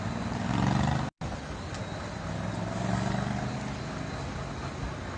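Car engines running close by, a low hum that swells twice. The sound cuts out for an instant about a second in.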